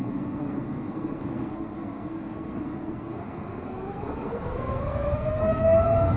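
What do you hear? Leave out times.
Boeing 787-9's GEnx jet engines spooling up to takeoff thrust, heard from inside the cabin.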